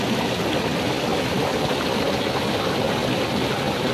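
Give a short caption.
Steady rush of water flowing over rocks in a shallow mountain stream below a waterfall.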